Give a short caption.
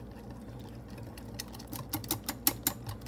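A wire whisk beating an egg-yolk mixture in a glass measuring jug: a long run of quick clinking strokes against the glass, with a few sharp knocks. Later comes a steadier swishing as liquid is whisked in a pot.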